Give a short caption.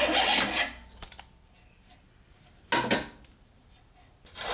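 Hand file scraping back and forth across the steel cutting jaws of farrier hoof nippers held in a vise, sharpening the edges.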